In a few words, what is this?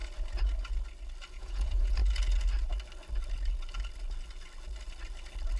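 motorcycle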